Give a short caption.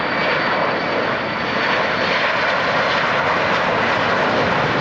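Douglas DC-9-15's twin Pratt & Whitney JT8D turbofan engines at takeoff power.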